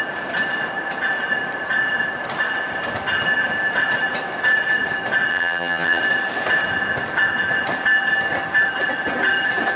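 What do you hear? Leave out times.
Siemens Venture passenger train rolling along curved track, its wheels squealing in a steady high-pitched tone, with scattered clicks from the wheels passing over rail joints.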